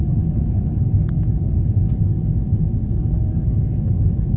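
Steady low rumble of a Boeing 777-300ER's GE90 jet engines heard inside the passenger cabin during the climb after takeoff, with a faint steady whine above it.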